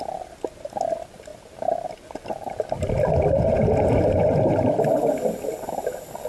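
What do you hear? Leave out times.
Scuba diver breathing through a regulator underwater.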